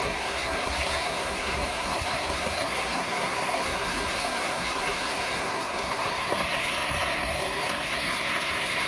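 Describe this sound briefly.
Steady running hum of a 3 HP solar submersible pump set, its controller drive close by.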